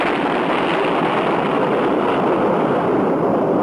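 Boeing 707's jet engines, a steady loud rushing roar.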